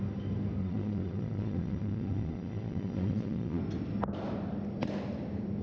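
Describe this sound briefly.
Cricket bat striking balls in an indoor net.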